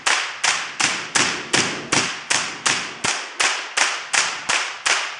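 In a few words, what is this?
electric spark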